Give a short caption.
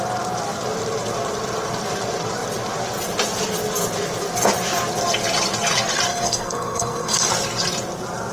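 Whole chicken sizzling in a sweet adobo sauce that has cooked down almost dry in an enamelled cast-iron pot, with sharp pops now and then.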